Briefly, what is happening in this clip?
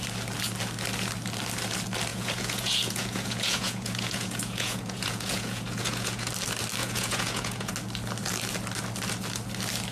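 Plastic packaging crinkling and rustling as a bagged garment and a plastic courier mailer are handled, folded and pressed flat.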